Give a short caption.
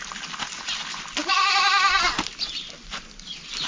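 Sheep bleating, about five wavering calls spread through.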